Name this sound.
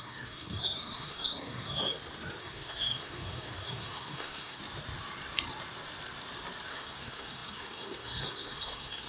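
model train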